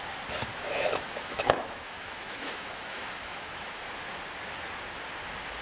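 Damp moulding sand tipped from a plastic container into a wooden moulding flask, a crumbly rustle with a few knocks ending in one sharp knock about one and a half seconds in. Afterwards hands spread and press the sand in the flask under a steady background hiss.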